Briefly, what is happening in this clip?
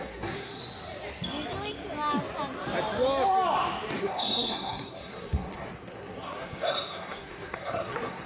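Basketball bouncing on a gym floor amid scattered spectator voices, with the reverberation of a large hall.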